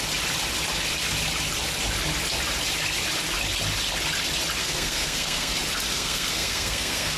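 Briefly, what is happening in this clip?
Steady rain falling: an even hiss dotted with many small drop ticks, unchanging throughout.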